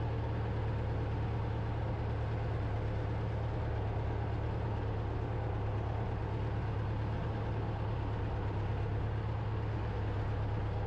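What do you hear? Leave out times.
A truck's engine running steadily at an even speed, with a constant low hum.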